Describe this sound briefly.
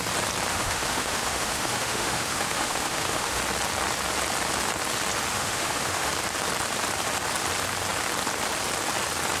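Steady rainfall, an even hiss of drops that keeps up without a break.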